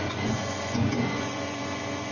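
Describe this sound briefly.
Small injection moulding machine running its automatic cycle, its electric motor and hydraulic pump humming.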